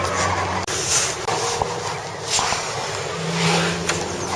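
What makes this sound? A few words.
camera handling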